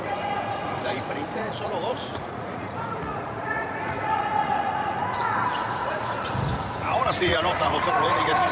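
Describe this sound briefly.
Live basketball play on a hardwood court: the ball bounces, sneakers squeak in short bursts, and players' voices call out across the court.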